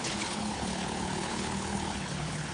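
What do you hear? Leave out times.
Road traffic on a city street.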